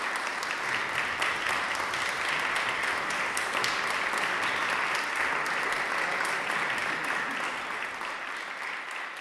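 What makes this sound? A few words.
applause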